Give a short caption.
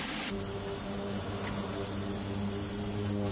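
KC-130J Super Hercules turboprop engines with six-bladed propellers running. The sound jumps between steady sections.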